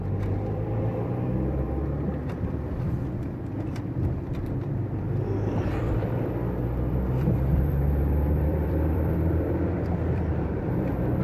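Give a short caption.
Car engine and road noise heard from inside the cabin while driving.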